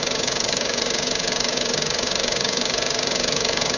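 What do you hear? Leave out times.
Film projector running with a steady, rapid mechanical clatter.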